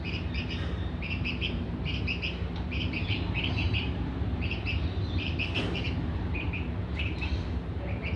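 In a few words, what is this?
bulbul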